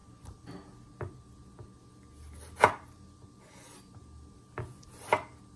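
Chef's knife slicing through a tomato and knocking against a wooden cutting board: several sharp, irregularly spaced knocks, the loudest about halfway through.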